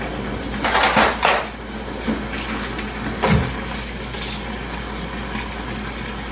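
Steady rush of running water with dishes clattering, loudest about half a second in and again near the middle.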